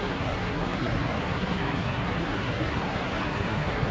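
Steady rushing background noise with no pitch or rhythm.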